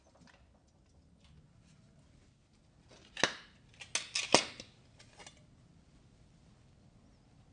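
A handful of sharp clicks and knocks packed into about a second, starting three seconds in: the halves of a 3D-printed PLA+ plastic die being pulled apart and set down on a steel fixture table, freeing the pressed aluminium sheet. The rest is a low, quiet room hum.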